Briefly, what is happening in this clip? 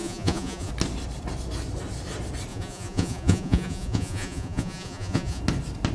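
Chalk writing on a chalkboard: a faint run of irregular taps and scratches as the letters are written.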